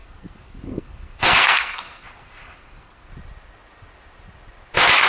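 Two shots from a .22 LR takedown rifle, about three and a half seconds apart, each a sharp crack with a short trailing echo.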